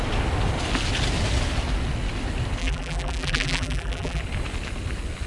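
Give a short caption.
Wind buffeting an action camera's microphone during a mountain-bike ride, heard as a heavy, steady rumble with a rushing noise that swells and fades.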